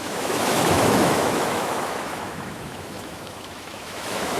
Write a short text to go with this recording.
The waves of the eastern rocky beach of Niaqornat on a moderately windy day. Recorded with a Zoom Q3HD with Dead Kitten wind shield.